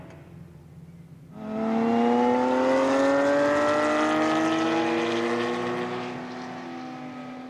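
Porsche 911 GT3 Cup race car's flat-six engine comes in suddenly about one and a half seconds in, accelerating with a steadily rising note. It then fades as the car pulls away down the track.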